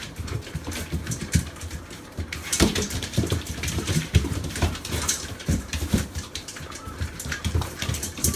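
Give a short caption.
Labradoodle puppies eating dry kibble from a metal bowl as they circle it: a busy, uneven clatter of crunching and chewing, kibble and muzzles knocking on the bowl, and paws pattering on the floor.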